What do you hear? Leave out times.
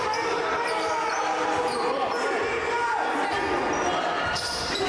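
A basketball dribbled on a hardwood gym floor, with the chatter and calls of players and spectators around it.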